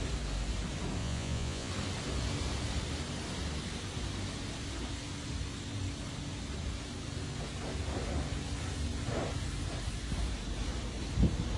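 High-pressure water spray from a self-serve car wash wand, hissing steadily as it rinses soap off a car's body. A brief knock comes about eleven seconds in.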